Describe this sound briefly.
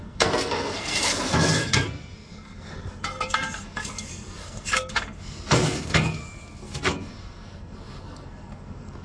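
Metal trampoline-frame tubes clanking and clinking against each other as they are handled and loaded, with short ringing tones.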